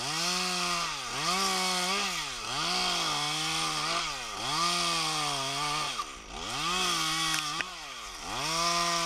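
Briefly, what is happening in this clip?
Top-handle chainsaw cutting off spruce branches, revved up and let back down in about eleven short bursts, some held at full speed through a cut.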